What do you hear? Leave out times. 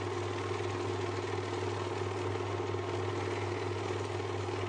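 Lathe motor humming steadily while a hand-held cutting tool scrapes ebonite hard rubber turning in the chuck.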